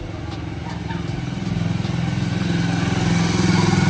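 Motorcycle engine running under way as it is ridden, getting louder toward the end.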